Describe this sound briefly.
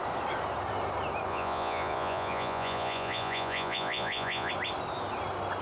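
Birds calling over a steady outdoor hiss: a few faint chirps.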